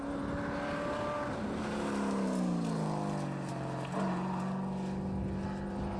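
Holden Commodore rally car engine at high revs as the car passes at speed, its note falling as it goes by. About four seconds in the note breaks abruptly and settles into a steady drone.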